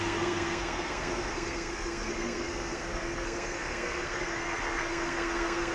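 Boeing 787-9 Dreamliner's GEnx jet engines running at low power as the airliner rolls slowly on the ground: a steady rushing noise with a steady humming tone.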